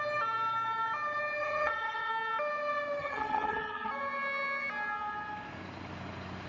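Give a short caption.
German two-tone emergency-vehicle sirens (Martinhorn) switching back and forth between two notes.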